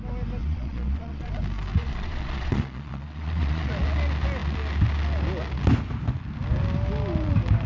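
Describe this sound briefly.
Aerial fireworks going off: a string of sharp bangs and cracks at irregular intervals over a low rumble.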